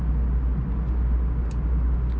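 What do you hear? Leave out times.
Airliner cabin noise: a loud, steady low rumble of engines and airflow heard from inside the passenger cabin.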